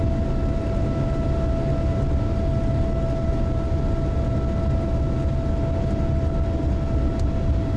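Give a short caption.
Cabin sound of a Boeing 787-9 on its takeoff roll: its GEnx-1B engines give a steady whine at one pitch over a heavy, even rumble of the wheels running fast along the runway.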